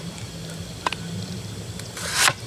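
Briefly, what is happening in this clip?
Cleaver slicing through a cucumber and knocking down onto a plastic cutting board.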